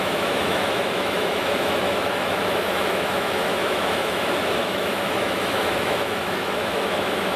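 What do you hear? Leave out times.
Jet airliner engines running steadily, a loud even noise with a faint steady hum in it that neither rises nor falls.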